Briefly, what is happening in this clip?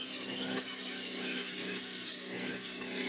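Modern M2920 electric hand planer running at speed and shaving along a wooden beam: a steady motor hum with the rasp of the blade cutting the timber.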